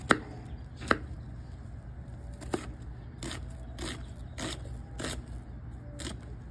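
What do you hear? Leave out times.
Chef's knife chopping an onion on a thick wooden log-slice cutting board.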